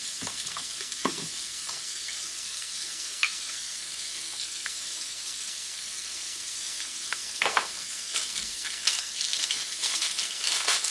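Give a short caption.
Butter and beaten eggs sizzling steadily in a hot frying pan.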